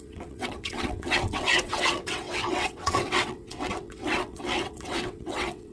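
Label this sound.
spoon stirring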